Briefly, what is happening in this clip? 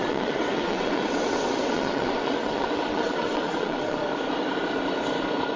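Radio-controlled model trucks driving on a track: a high-pitched electric motor and gearbox whine that dips and rises with their speed, over a steady hall hubbub.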